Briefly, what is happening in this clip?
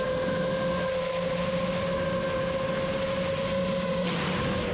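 Brushless motors and 7-inch propellers of a long-range FPV quadcopter, heard from its onboard camera.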